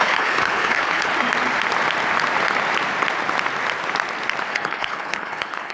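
Audience applauding, with one nearby pair of hands giving sharp, distinct claps about three or four a second over the general clapping. The applause gradually fades away.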